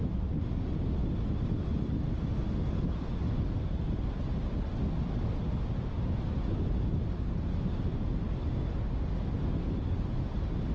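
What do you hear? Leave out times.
Steady road noise from a car driving along, an even low rumble of tyres and wind with no breaks, and a faint steady high whine over it.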